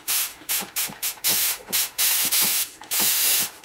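A fine-mist spray bottle sprays water over a marker drawing on canvas in a quick series of short hissing bursts, about two a second, to wet the marker ink so it can be run around.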